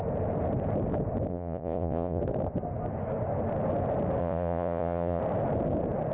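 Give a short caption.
Loud, steady storm noise on the open deck of a longline fishing vessel: wind, rain and breaking sea over the constant drone of the boat's machinery.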